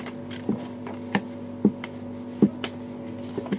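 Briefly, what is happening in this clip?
Hands handling paper at a table: scattered light clicks and taps, about a dozen, irregularly spaced, over a steady low hum.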